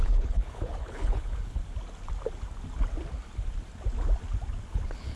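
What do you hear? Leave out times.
Shallow river water swishing and splashing in irregular surges, with wind rumbling on the microphone.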